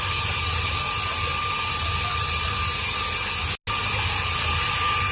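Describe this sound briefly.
Loud, steady din of flour mill machinery running.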